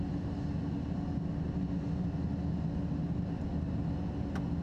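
Ladder truck's engine and aerial hydraulics running with a steady drone while the aerial bucket is lowered. A single short click comes near the end.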